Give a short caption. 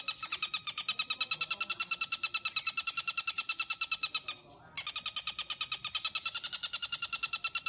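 Oriental dollarbird (tengkek buto) giving its long cackling call, a fast, unbroken rattling chatter that wavers a little in pitch.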